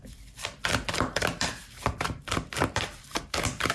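Tarot cards being handled and shuffled in the hands: an irregular string of light card clicks and snaps, a few a second.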